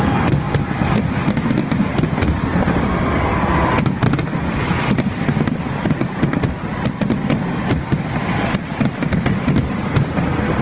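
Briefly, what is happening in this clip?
Fireworks display: aerial shells bursting in quick succession, many sharp bangs overlapping on a continuous low rumble.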